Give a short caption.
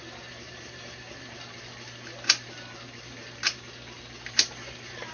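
Four sharp, short clicks at uneven spacing from the homemade coin-operated ballpen vending machine being worked by hand, over a steady low hum.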